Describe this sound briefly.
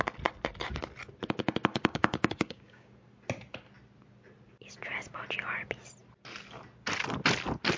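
ASMR sounds close to a microphone: whispering, and clusters of rapid clicking and crackling from fidget toys handled right at the mic.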